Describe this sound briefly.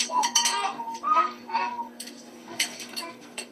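Clinking and scraping of a utensil against a bowl and frying pan as beaten eggs are poured into the pan.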